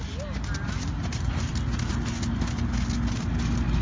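A horse's hooves beating at a trot on sand arena footing: a continuous run of clip-clop hoofbeats.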